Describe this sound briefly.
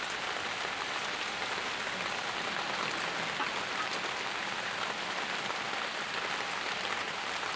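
Steady rain falling.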